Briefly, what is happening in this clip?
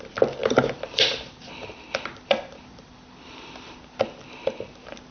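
A spatula scraping thick taro paste out of a plastic blender jar: scattered sharp knocks and taps on the jar, with soft wet scraping between them.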